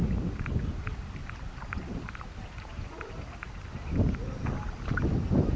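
Wind buffeting an action camera's microphone: an uneven low rumble that swells twice near the end, with faint scattered ticks above it.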